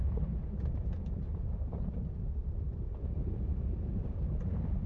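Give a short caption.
A vehicle on the move: a steady low rumble with wind buffeting the microphone.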